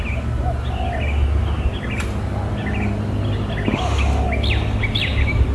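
Small birds chirping in short, repeated calls over a steady low rumble of outdoor background noise, with one sharp click about two seconds in.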